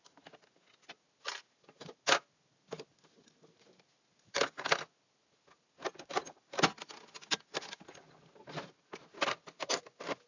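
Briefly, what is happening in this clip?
Metal sockets, ratchets and pliers clinking and rattling against each other and the steel toolbox as they are handled. There are sharp single clicks and short bursts of jangling, in an irregular pattern.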